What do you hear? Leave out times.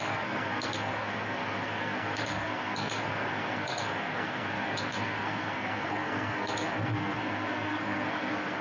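Computer mouse clicking.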